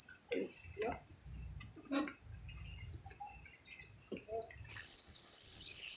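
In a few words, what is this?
insects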